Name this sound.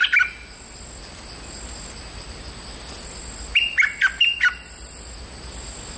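bulbul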